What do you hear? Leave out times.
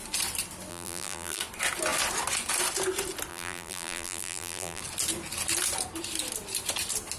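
Metal slotted spatula clinking and scraping in a pan of cooked shrimp and clams as the seafood is stirred, with the shells clicking against each other: a run of irregular clicks and scrapes.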